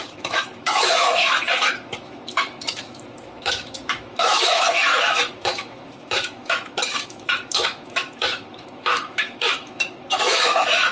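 Steel spoon stirring raw mutton with spices, yogurt and oil in an aluminium pressure cooker: many sharp clinks of the spoon against the pot, with three longer scraping spells along its bottom and sides.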